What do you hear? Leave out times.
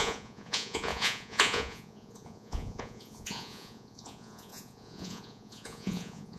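Mukbang eating sounds: chewing and mouth smacking, with a fork clicking and scraping on a glass plate.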